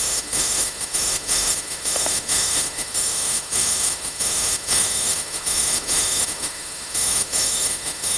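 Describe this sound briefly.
End mill in a milling machine cutting an aluminium block on a rotary table: a steady high-pitched cutting noise with a rapid run of ticks as chips fly off.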